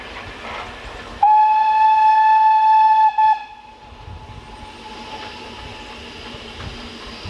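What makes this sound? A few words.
steam locomotive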